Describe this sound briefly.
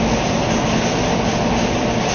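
Commercial tumble dryer running: a steady drum rumble and motor hum, with irregular light knocks and clicks from the tumbling load.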